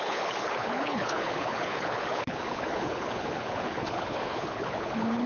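A rocky stream running steadily over stones, a constant rushing wash of water.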